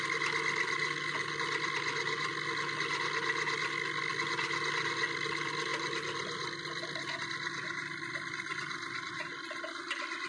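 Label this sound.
machine tool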